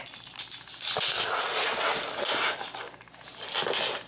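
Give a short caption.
A large dog sniffing and snuffling at a small battery-powered toy hamster on a tile floor, with two louder breathy sniffs and scattered light clicks from the toy and the dog's collar tags.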